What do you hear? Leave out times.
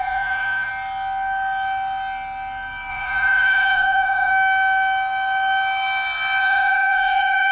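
Federal Signal 2001-130 outdoor warning siren sounding a steady single tone for a tornado warning. Its level swells and fades repeatedly as the rotating siren head turns toward and away.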